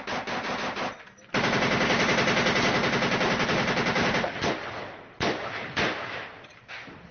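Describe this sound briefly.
Automatic small-arms gunfire: a rapid, even string of shots.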